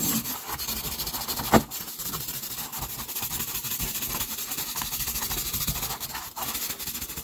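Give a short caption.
Small hand wire brush scrubbing rust off a heavily rusted forged steel pick head in quick back-and-forth strokes.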